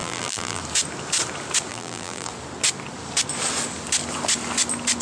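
Hand trigger spray bottle spritzing liquid onto a plastic RC truck body: about a dozen short, sharp sprays in quick, uneven succession.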